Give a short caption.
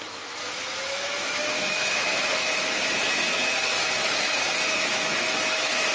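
Bagged canister vacuum cleaner on its most powerful setting.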